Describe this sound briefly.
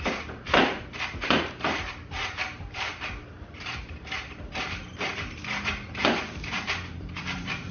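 Zucchini being shredded on a metal box grater.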